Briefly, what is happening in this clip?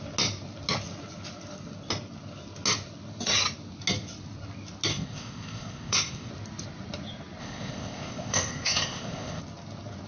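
Metal spoon stirring chicken curry in a stainless steel pot, clinking and scraping against the pot's sides in irregular strikes.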